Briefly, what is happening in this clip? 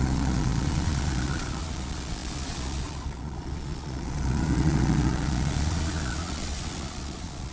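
Heavy diesel engine of an earthmoving machine working.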